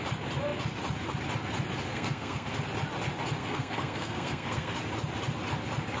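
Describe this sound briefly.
Band sawmill machinery running steadily without cutting, a continuous mechanical drone with a fast, even pulse.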